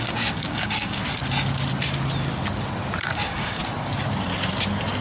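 A pug's claws clicking in a quick patter on pavement as it trots on a leash, with one sharper click about three seconds in.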